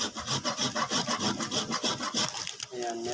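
A long handheld rasp grater scraped back and forth over a solid ball of baked salt, grating it to powder: a quick, even run of gritty strokes that stops about two and a half seconds in.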